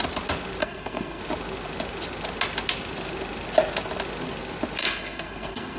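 Small irregular clicks and taps of thin laser-cut MDF pieces being pressed and slotted together as the kit's tabs fit tightly into place. The two loudest clicks come near the end.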